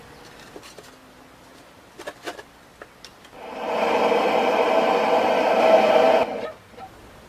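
A few light knocks, then a small electric motor running steadily for about three seconds before cutting off abruptly.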